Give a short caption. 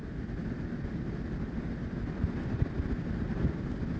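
Wind buffeting the nest-box microphone.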